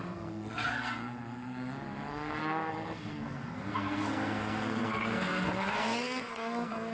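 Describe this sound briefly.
Drift cars at full throttle, engines revving up and down again and again as the drivers work the throttle through a slide.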